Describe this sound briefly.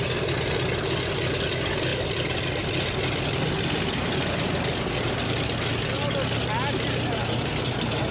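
Twin radial piston engines of a Douglas C-47 transport idling close by, a steady low drone whose pitch shifts slightly a few times.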